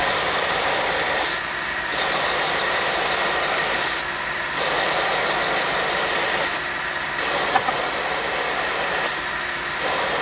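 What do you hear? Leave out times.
Myford Super 7 lathe running with a steady whine while the tool turns a metal bar in the chuck.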